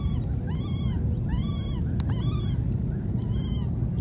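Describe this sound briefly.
Baby monkeys crying.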